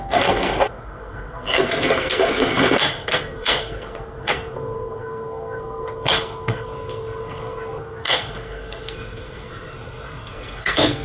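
Victor BR-8600 VHS editing deck taking in a cassette: the tape is pushed into the front-loading slot and drawn in with a clatter. This is followed by a string of sharp separate clicks from the front-panel buttons and the tape-threading mechanism, over a faint steady hum.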